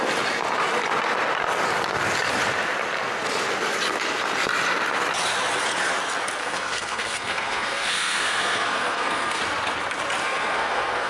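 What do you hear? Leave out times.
Ice hockey skate blades scraping and carving on rink ice.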